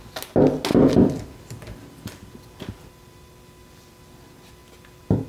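Large rubber bands pulled off a two-part plaster mold, with two loud snaps about half a second in, then a few light ticks and a sharp knock of the plaster halves near the end.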